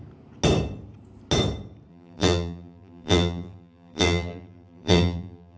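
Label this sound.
hammer on anvil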